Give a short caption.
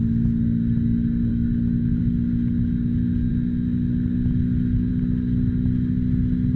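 Mutt Akita motorcycle engine running at a steady cruising pitch.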